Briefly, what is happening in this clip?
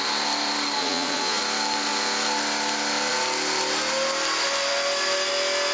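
Roots-supercharged 406 small-block Chevy V8 with 32 valves and two carburettors, run hard on an engine dyno, with a high whine riding over the engine note.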